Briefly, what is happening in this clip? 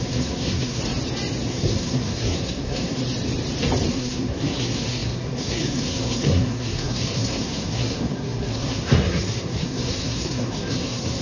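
Kitchen tap water running into a sink while things are washed, with a few short clunks.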